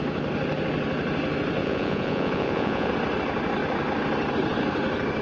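BMW G650GS single-cylinder motorcycle engine running steadily at low speed.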